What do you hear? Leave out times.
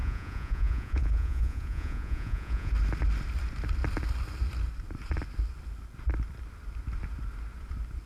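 Skis sliding and scraping over hard, tracked piste snow, a hiss that swells and fades with each turn, under a steady rumble of wind on the microphone. Sharp knocks come now and then as the skis ride over bumps.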